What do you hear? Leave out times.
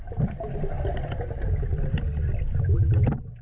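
Muffled underwater sound of a diver swimming: low rushing and gurgling of water around the camera, with scattered clicks and taps.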